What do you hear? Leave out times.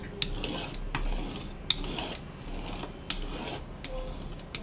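A green-handled cutter drawn stroke after stroke through a thin rolled-out sheet of dough, scraping on the work surface beneath.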